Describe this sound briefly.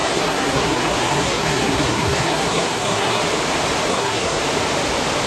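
Steady rush of turbulent, foaming water.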